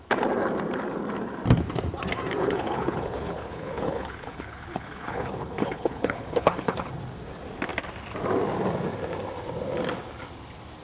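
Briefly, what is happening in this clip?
Skateboards rolling over rough ground, with sharp clacks of board pops and landings.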